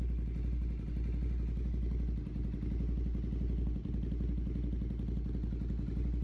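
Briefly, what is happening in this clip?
Ducati Scrambler 803's air-cooled L-twin idling steadily through an Akrapovic titanium slip-on exhaust.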